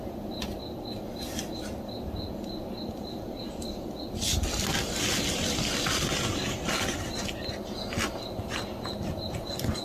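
A cricket chirping faintly and steadily, about four chirps a second, over a low steady background hiss. About four and a half seconds in, a burst of rustling with one sharp click, the loudest sound, briefly covers the chirping.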